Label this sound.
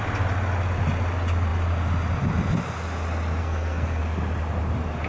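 vehicle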